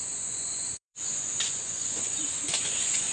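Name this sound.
insects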